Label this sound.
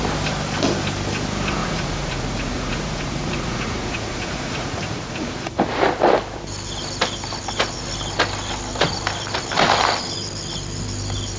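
crickets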